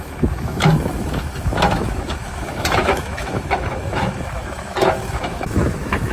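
Backhoe loader's diesel engine running steadily while its backhoe bucket digs into soil, with several sharp metallic clanks and scrapes roughly a second apart.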